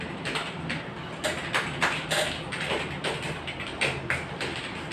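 Typing on a computer keyboard: uneven keystroke clicks, a few each second, over a low steady hum.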